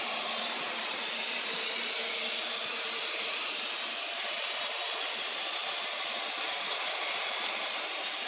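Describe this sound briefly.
Hypertherm HPR400XD plasma torch cutting steel plate.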